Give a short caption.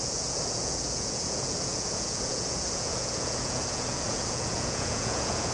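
Steady high-pitched buzzing chorus of summer insects.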